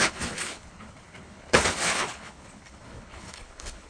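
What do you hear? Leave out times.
Rustling and handling sounds as a large cotton cloth is spread on the floor and dry lavash flatbread and household items are set out on it: a run of uneven swishes, crinkles and soft knocks.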